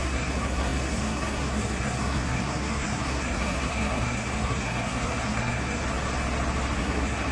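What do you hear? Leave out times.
Steady, loud engine rumble and hiss of a TaxiBot aircraft tractor towing an Airbus airliner across the apron.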